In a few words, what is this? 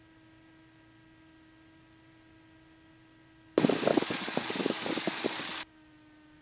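aircraft engine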